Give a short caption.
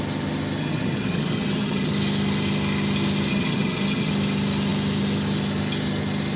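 Cooking utensils clinking and scraping against a metal pot and a mixing bowl during stirring and mixing, as scattered short clinks over a steady low hum.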